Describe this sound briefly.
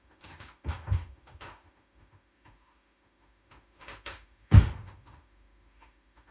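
Bare feet thudding onto a low practice balance beam.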